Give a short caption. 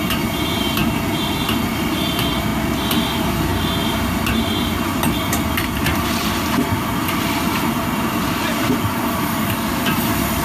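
Metal ladle knocking and scraping against a steel wok as sweet potato balls are stirred in hot frying oil, with sharp clinks scattered irregularly over the steady hiss of the frying.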